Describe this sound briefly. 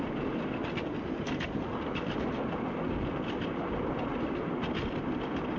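Solar-powered miniature railway train running along its narrow-gauge track: a steady wheel-on-rail rumble with scattered clicks from the rail joints.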